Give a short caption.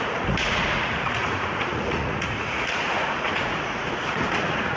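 Ice hockey play on the rink.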